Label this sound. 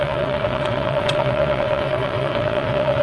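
milling machine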